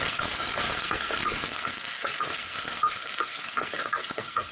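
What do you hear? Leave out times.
Chopped ginger and garlic sizzling in a little oil in an aluminium kadai while a metal spatula scrapes and taps the pan in quick strokes.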